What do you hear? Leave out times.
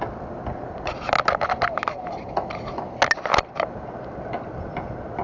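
Spinning reel being cranked, giving a light, regular ticking.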